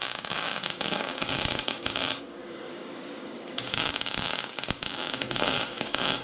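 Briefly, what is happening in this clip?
MIG welding on a steel tractor fuel tank.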